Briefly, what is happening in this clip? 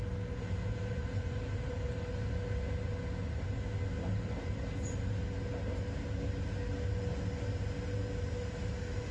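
PKP Cargo ET22 electric locomotive running with a freight train, heard from on board: a steady heavy rumble of the wheels on the rails with a constant hum.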